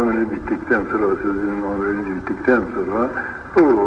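Speech only: a man's voice talking or reciting without a break, in an old recording that sounds thin and muffled, with nothing above the middle of the voice's range.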